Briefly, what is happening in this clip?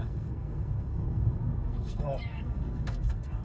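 Steady low road and engine rumble heard from inside the cabin of a car driving along a country road.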